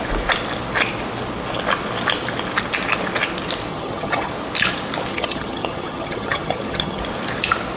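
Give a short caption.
Close-miked eating.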